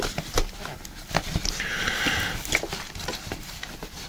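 Scattered small clicks, creaks and rustles of a two-litre plastic drink bottle being forced into a fabric bottle pouch that is too tight for it, with a short hiss about two seconds in.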